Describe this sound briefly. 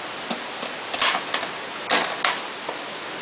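Metal latch of an aluminium carry case being worked open: a series of short sharp clicks and light knocks.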